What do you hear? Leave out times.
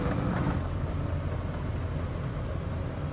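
Case crawler bulldozer's diesel engine running steadily while the machine clears brush and small trees.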